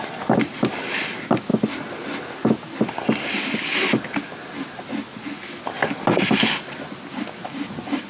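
Pencil scratching on paper as a big circle is drawn: three short, soft swishes amid scattered light taps and knocks, the loudest knock near the last swish.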